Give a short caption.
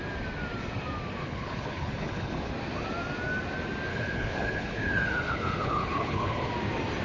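Emergency vehicle siren: three slow rising-and-falling wails.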